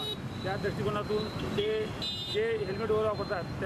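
A man talking in a steady flow, with road traffic running in the background.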